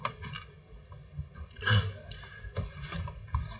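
A few faint, scattered clicks and knocks over a low steady room rumble.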